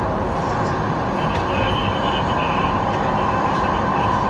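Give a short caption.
Incheon Subway Line 2 metro train running through a tunnel, heard from inside the front car.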